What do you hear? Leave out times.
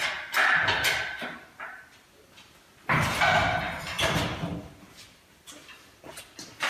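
Hand-pumped hydraulic ram of an engine crane, worked in bursts of quick strokes that squeak and click, with some metal knocks as the subframe shifts on its strap.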